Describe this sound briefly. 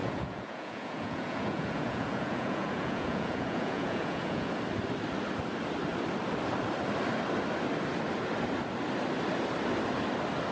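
Ocean surf breaking and washing up a sandy beach.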